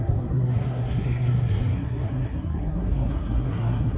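A steady low rumble with faint background noise.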